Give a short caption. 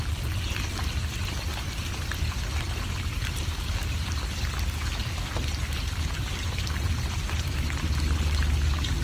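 Steady rain, a continuous patter with many small drops ticking on surfaces.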